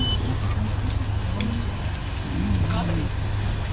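A steady low hum with faint voices in the background, and two short high beeps right at the start.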